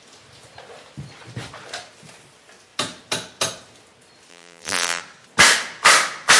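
Pneumatic nail gun driving nails through a wooden stringer board into the bench legs: a few light knocks, then three sharper cracks a little after two and a half seconds in, then five loud shots in quick succession in the second half.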